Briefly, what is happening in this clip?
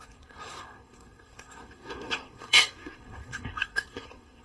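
A woman eating close to the microphone: chewing with wet mouth sounds, broken by several louder crunchy bites.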